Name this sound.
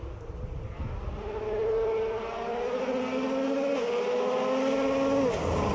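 rally car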